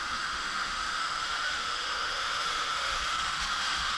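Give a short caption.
Mini moto's small two-stroke engine running hard, its buzzing pitch held low through a corner.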